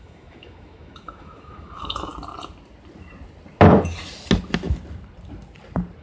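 A sip from a ceramic mug, then the mug set down with a sharp clunk just before three and a half seconds in, followed by a few lighter knocks.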